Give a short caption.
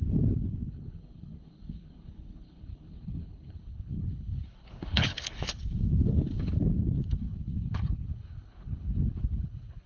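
Wind buffeting the microphone in gusts.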